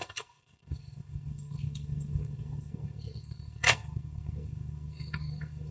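Plastic BMX pedal parts being handled and fitted together: a few light clicks and one sharp click about three and a half seconds in, over a steady low hum.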